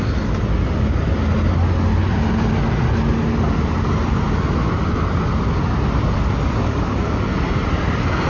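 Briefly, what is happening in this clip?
Outdoor city ambience: a steady low rumble of traffic with faint voices of passers-by.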